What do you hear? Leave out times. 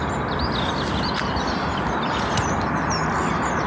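Small birds chirping and twittering in short high calls over a steady low background noise.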